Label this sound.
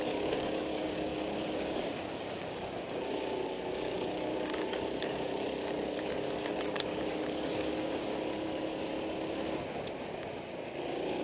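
go-kart engine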